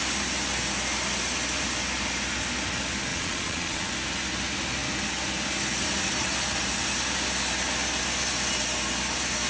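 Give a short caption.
Sawmill machinery running steadily, with an engine-like drone under a constant hiss.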